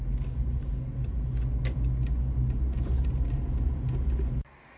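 Car cabin noise while driving on a paved road: a steady low rumble of engine and road noise with a few faint ticks. It cuts off suddenly near the end.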